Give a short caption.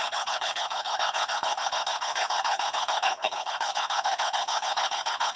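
P-SB7 Spirit Box sweeping rapidly through radio stations: a steady, choppy hiss of static with brief voice-like fragments breaking through now and then.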